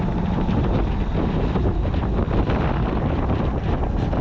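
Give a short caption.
Steady wind noise buffeting the microphone of a motorcycle-mounted action camera on the move, over the low rumble of the bike and the road.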